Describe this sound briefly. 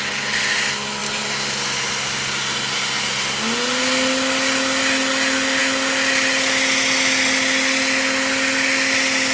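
Cordless drill spinning a wooden mast dowel against hand-held 80-grit sandpaper to taper it: a steady motor whine with sanding hiss.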